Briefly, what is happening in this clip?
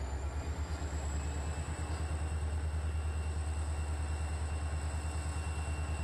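EMD SD40-2 diesel locomotive with a 16-cylinder two-stroke engine throttling up as it starts a freight train moving.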